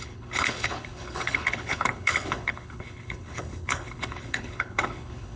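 Irregular small clicks and taps of screws being handled and fitted by hand into the filter cover of a Hydro-Gear ZT-3400 transaxle. The sharpest tap comes a little past one and a half seconds in.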